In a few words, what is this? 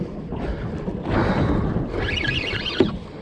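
fishing reel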